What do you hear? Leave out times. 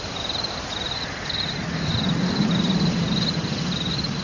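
Night ambience.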